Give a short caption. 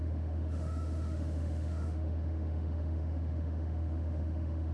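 Cummins ISC diesel engine of a 1999 Nova Bus RTS, heard from the back of the bus: its note falls as the bus slows.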